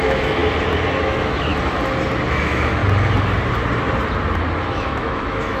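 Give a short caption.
Street traffic: a steady rumble of passing vehicles, their engines and tyres, with a few faint engine tones through it.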